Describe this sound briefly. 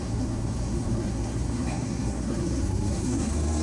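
City transit bus heard from inside the passenger cabin while moving: a steady low engine and road rumble that grows louder.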